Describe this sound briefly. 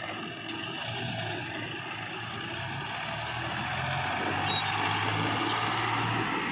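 John Deere tractor's diesel engine running under load as it pulls a trailer heaped with soil.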